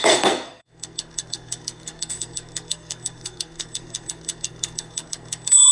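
SilverCrest two-slot electric toaster: a couple of clicks as it is set going, then a fast, even ticking of about six a second over a low hum while it heats. Near the end comes a sudden pop with a high ringing tone that fades slowly.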